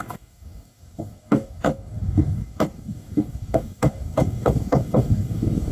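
Wood chisel being struck about a dozen times, roughly three blows a second, each a sharp knock with a short ring, as it cuts down into the end of a wooden post. Before the blows there is a brief scraping as the chisel pares wood by hand.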